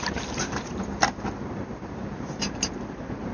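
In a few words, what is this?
pouring water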